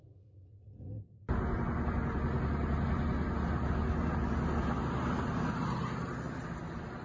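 An engine revs briefly and dies away. About a second in there is an abrupt cut to steady road and wind noise from a vehicle cruising at highway speed, heard from inside the cab.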